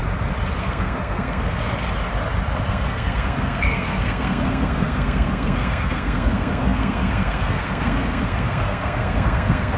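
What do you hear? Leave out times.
EMD GP38-2 diesel-electric locomotive, with its 16-cylinder two-stroke EMD 645 engine, rumbling at low speed as it pulls empty hopper cars, growing louder as it nears.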